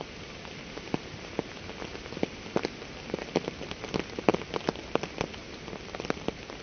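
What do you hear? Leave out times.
Rain falling steadily on a surface: an even hiss with many separate drops striking and ticking at irregular moments.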